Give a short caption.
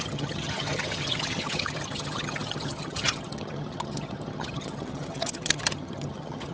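Water dripping and sloshing around a wet cast net as it is lifted and handled in shallow river water.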